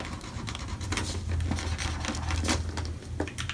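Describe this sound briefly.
Felt-tip marker scribbling on paper.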